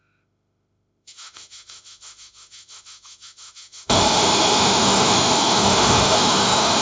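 A steel wire part scrubbed by hand with a scrubbing pad: quick rubbing strokes, about seven a second. About three and a half seconds in, a much louder power tool with a low motor hum cuts in, runs steadily for three seconds and stops abruptly.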